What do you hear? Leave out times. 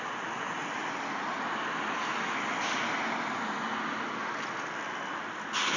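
Street traffic: a car passes close by.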